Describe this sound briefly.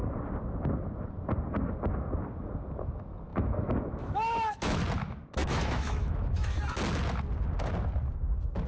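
Mortar and gunfire in a firefight: repeated sharp shots and blasts over a steady low rumble.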